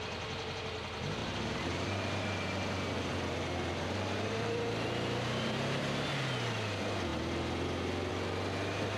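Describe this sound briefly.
VW Beetle's air-cooled flat-four engine pulling the car along the road on a test drive, its carburetor freshly cleaned and its main jet leaned out from a 175 to a 135 to cure rough running.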